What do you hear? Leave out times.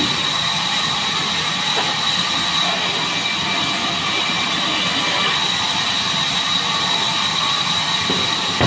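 Large vertical band saw running and cutting wooden planks: a steady high-pitched whine over hiss.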